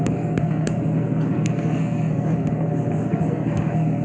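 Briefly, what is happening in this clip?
Coca-Cola vending machine's refrigeration unit running: a steady low hum with a higher steady tone above it and scattered light clicks.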